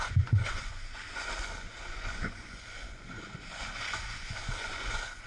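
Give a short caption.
Snowboard sliding and scraping over snow, with a few sharp knocks and thumps.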